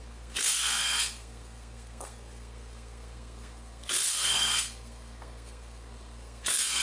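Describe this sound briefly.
DeWalt cordless impact driver backing out the cover bolts of a Ford power transfer unit case.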